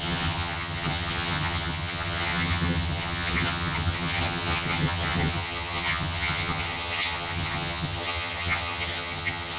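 Wind gusting on the microphone in low rumbling buffets, over small lake waves lapping at the shore and dock with a soft hiss and faint splashes.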